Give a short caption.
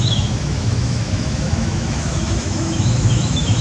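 Outdoor ambience: a steady low hum under a high hiss.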